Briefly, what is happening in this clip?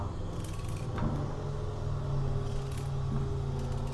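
Small knife cutting a raw white radish into long sticks: a few separate light, crisp cuts and clicks spread out, over a steady low hum.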